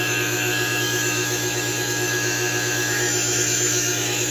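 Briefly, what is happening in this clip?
Electric beard trimmer with a metal T-blade, buzzing steadily as it is run along the beard on the jaw and neck.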